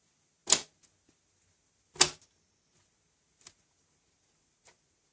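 Sharp hard-plastic clicks as the clear acrylic lid of a chamber is handled: two loud clicks about a second and a half apart, then two faint ticks.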